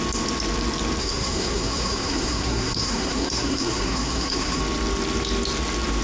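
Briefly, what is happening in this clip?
Onde-onde (sesame-coated glutinous rice balls) frying in hot oil: a steady bubbling sizzle with scattered small pops and crackles, over a low steady hum.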